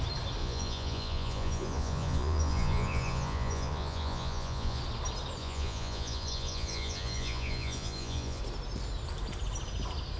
all the mornings of the ... - apr 23 2013 tue